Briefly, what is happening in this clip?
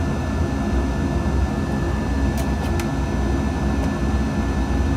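Steady fan hum and hiss with a fairly high-pitched whine, unchanging throughout.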